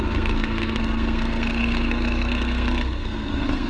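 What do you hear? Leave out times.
BMW F 850 GS parallel-twin motorcycle engine running under way, its note rising and falling, over a steady low rumble.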